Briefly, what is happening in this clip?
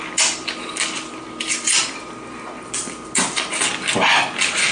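Close-up eating sounds.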